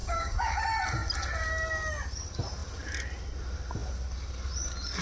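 A rooster crowing once: a single drawn-out call of about two seconds that drops in pitch at its end. A dull bump near the end.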